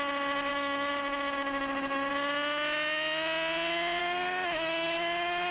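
Triumph Daytona 675's three-cylinder engine heard from the rider's seat under hard acceleration. Its pitch climbs steadily, dips briefly at an upshift about four and a half seconds in, and climbs again in the next gear.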